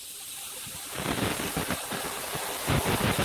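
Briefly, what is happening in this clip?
CO2 laser cutter cutting a wooden sheet: a steady hiss of air-assist air blowing from the cutting-head nozzle.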